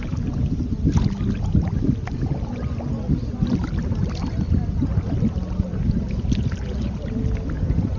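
Kayak paddle strokes, the double blades dipping and splashing in the river water at irregular intervals, over a steady low rumble.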